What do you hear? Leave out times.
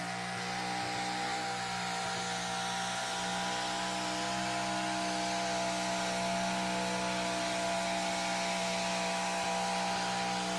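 Pulling pickup truck's engine, hitched to a weight-transfer sled, running with an uneven, choppy rumble.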